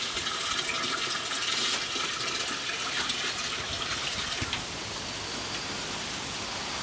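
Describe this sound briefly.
Marinated squid skewers sizzling on a wire grill over glowing charcoal: a steady hiss with scattered crackles.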